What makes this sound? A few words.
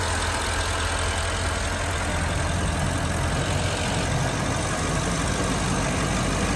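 car engine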